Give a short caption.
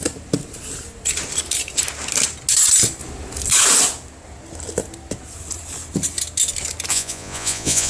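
Paper sticker labels being peeled from their backing and pressed and rubbed onto a cardboard box by hand: a series of short, sharp ripping and rubbing noises, about a dozen, with quieter scuffing in between.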